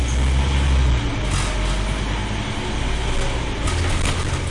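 Scania OmniCity single-deck bus engine running, heard from inside the passenger cabin. Its low drone drops in pitch about a second in and rises again near the end, with a few knocks and rattles.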